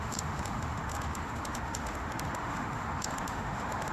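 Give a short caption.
Split logs burning in a fire pit: a steady soft hiss with irregular sharp crackles and pops.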